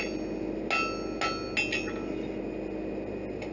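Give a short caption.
Blacksmith's hand hammer striking an iron bar on an anvil, each blow ringing out, in quick runs of strikes.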